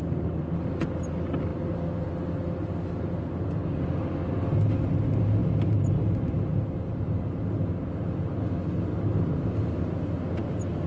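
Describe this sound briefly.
A car driving on a wet road in rain, heard from inside the cabin: steady engine and road noise with a faint steady hum and a few light ticks.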